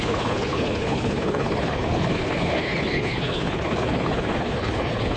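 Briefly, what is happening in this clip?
Go-kart engine running hard on track, heard from the kart itself, its pitch changing repeatedly as the throttle is opened and lifted through the corners, with wind rushing over the microphone.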